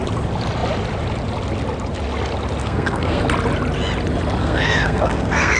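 A few short, harsh bird calls about two-thirds of the way through, over a faint, even wash of water along a rocky shore. A single sharp click comes just before the end.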